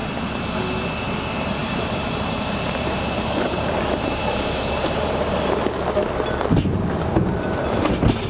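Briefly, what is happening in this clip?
Stryker eight-wheeled armoured vehicle driving over gravel: its diesel engine running, with the crunch and knock of the tyres on the stones.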